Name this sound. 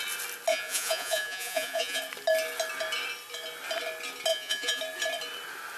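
cowbell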